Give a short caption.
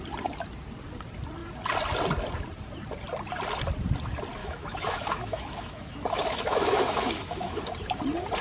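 Pond water sloshing and splashing in irregular bursts as a person wades through it, chest-deep.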